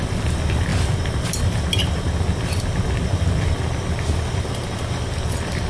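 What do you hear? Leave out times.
Steady low bubbling of a pan of salmon heads simmering on a portable burner, with scattered sharp clicks as a Shiba Inu licks and eats salmon scraps from a ceramic plate.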